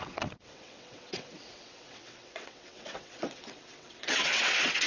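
Light knocks and taps of hands handling a wooden trailer-door frame, then about a second of loud scraping near the end as a piece of the frame is worked loose.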